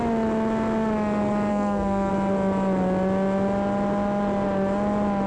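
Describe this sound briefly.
Small electric brushless motor (stock 1806, 2400 kV) on a flying wing, spinning a three-blade prop in flight: a continuous motor-and-prop drone that dips and rises in pitch as the throttle changes, with a steady hiss beneath it.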